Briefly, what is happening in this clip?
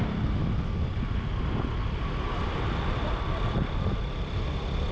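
Street traffic heard from a moving bicycle: a steady low rumble of vehicle engines and wind on the microphone.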